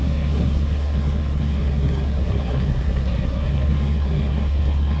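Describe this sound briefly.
Off-road UAZ engine running steadily at low revs as the vehicle crawls through a marsh, heard close from its own hood.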